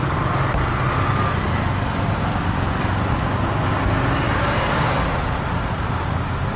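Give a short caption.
Road traffic noise.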